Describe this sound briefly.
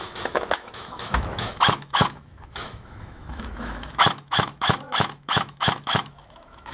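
Airsoft rifle firing single shots, each a sharp snap.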